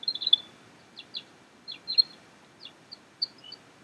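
Birds chirping faintly: a scatter of short, high chirps and quick twitters, irregularly spaced.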